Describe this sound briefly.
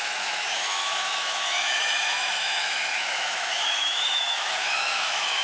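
Large concert crowd cheering and whistling, a steady mass of crowd noise with many short whistles and shouts rising and falling throughout.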